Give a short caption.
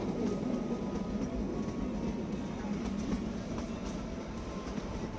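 Kalka–Shimla narrow-gauge toy train running, heard through an open carriage window: a steady rumble of the coaches and wheels on the rails with a light clickety-clack.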